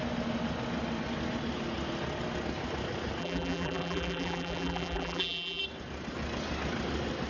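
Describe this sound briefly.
Street traffic: engines of auto rickshaws, a small truck and scooters running as they drive through a waterlogged road.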